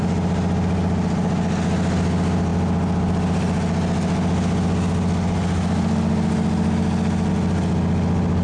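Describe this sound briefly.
A fishing boat's engine runs at a steady, unchanging drone, with a rushing hiss of water over it.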